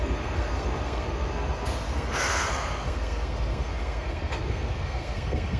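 CN GE diesel locomotives (ES44AC/ET44AC units) passing slowly, their engines and wheels giving a steady low rumble. A short hiss comes about two and a half seconds in.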